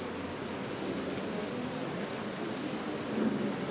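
Children's choir singing, picked up as a muffled, rumbling blur without clear words.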